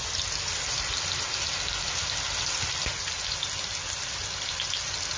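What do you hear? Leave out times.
Food frying in hot oil: a steady crackling sizzle with scattered small pops.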